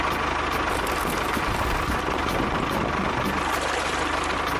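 Engine idling steadily with a fast, even chugging beat.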